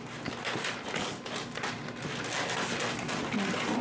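Sterile glove packaging being opened and unwrapped by hand: irregular crinkling and crackling of the plastic and paper wrapper, with many small clicks.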